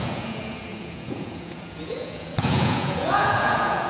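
A volleyball struck hard by a player's arms or hands twice, about two and a half seconds apart, each hit ringing in a large gym hall. A player's shout follows the second hit.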